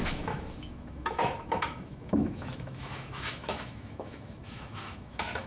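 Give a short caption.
Metal clunks, knocks and scraping as a Johnson 140 hp outboard powerhead is worked up off its exhaust housing studs on a chain hoist.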